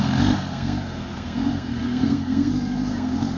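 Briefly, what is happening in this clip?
Off-road Jeep's engine revving, its pitch climbing and falling again and again.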